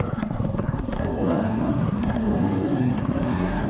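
Yamaha RX100's two-stroke single-cylinder engine running, then revved up and down about a second in, its pitch rising and falling for a couple of seconds before settling back. The revving comes as the bike is stuck on rough scrub ground.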